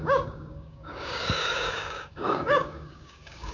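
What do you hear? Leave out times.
A dog barking.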